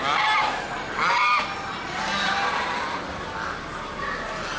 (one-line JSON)
{"title": "Kansas State Fairgrounds, E 20th Ave, Hutchinson, KS, USA - Southwest Corner, Poultry Building", "date": "2017-09-09 15:57:00", "description": "A Chinese white goose talks and eats. Other poultry are heard in the background. Stereo mics (Audiotalaia-Primo ECM 172), recorded via Olympus LS-10.", "latitude": "38.08", "longitude": "-97.93", "altitude": "470", "timezone": "America/Chicago"}